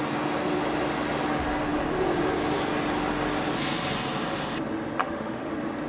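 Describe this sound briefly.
Metal-spinning lathe running with a steady hum as a large metal blank spins, while a bar of soap lubricant is rubbed against it.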